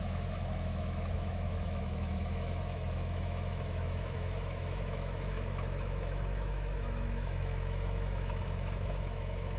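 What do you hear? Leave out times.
Heavy diesel engine of earthmoving machinery running steadily, a low even drone.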